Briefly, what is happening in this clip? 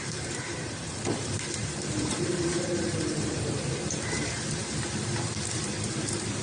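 Chickpea kababs shallow-frying in oil in a pan: a steady sizzle with scattered sharp pops and crackles from the hot oil.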